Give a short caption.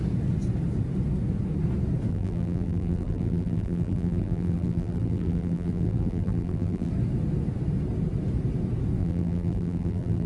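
Steady low rumble in the cabin of an Airbus A380-800 climbing out after takeoff: engine and airflow noise, with a few faint clicks.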